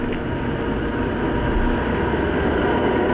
Sound effects > Vehicles
Tram00051623TramApproaching
Tram approaching the recording device. Recorded during the winter in an urban environment. Recorded at Tampere, Hervanta. The recording was done using the Rode VideoMic.